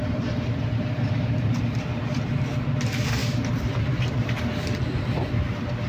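Steady low mechanical hum of a running machine, with a brief rustle about three seconds in.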